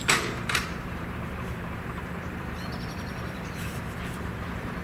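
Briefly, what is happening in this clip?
Diesel locomotive engine running steadily with a low hum.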